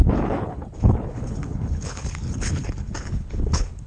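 Footsteps crunching through snow on lake ice, irregular steps with two heavier thumps in the first second.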